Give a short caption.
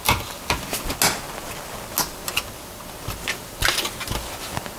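Scattered sharp clicks and knocks of Corsair Dominator Platinum memory sticks being handled and pressed into motherboard DIMM slots.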